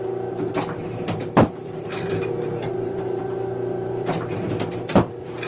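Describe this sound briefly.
Oscillating automatic trap machine running with a steady hum.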